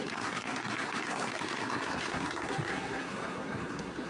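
Small seated audience applauding, a dense patter of hand claps that thins out after about three seconds.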